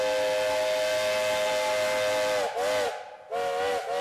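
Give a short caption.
Steam whistles of Shay geared steam locomotives, several tones sounding together.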